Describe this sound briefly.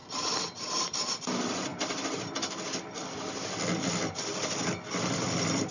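Wood being worked on a spinning lathe, a rasping cut of the tool against the turning wood.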